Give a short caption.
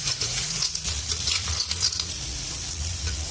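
Sizzling in a hot wok as sea snails in their shells are stir-fried in oil with a spice paste.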